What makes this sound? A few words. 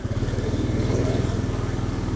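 ATV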